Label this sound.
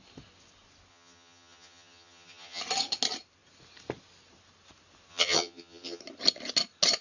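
collar bell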